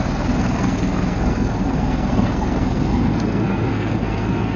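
Vehicle engine running steadily with road noise, heard from aboard the moving vehicle.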